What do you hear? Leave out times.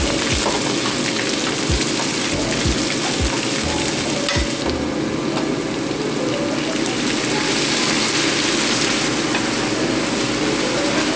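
Diced meat sizzling in a hot nonstick wok while a wooden spatula stirs and scrapes through it, with a few sharper knocks of the spatula against the pan.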